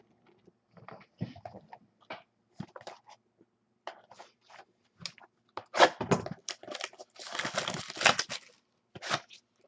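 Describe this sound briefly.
Hands tearing open and handling football trading card packs: irregular rustling, crinkling and tearing of wrapper, with cards sliding and being shuffled. The sound comes in uneven bursts with short gaps between them.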